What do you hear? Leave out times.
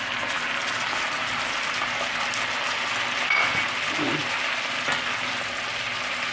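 Salmon fillets frying in foaming butter in a cast-iron skillet.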